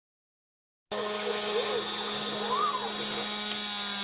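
Silence, then about a second in a CNC router starts up abruptly, drilling tuner holes in a cigar box guitar headstock. Its spindle gives a steady high whine over a low hum, with tones that glide up and down as the machine moves.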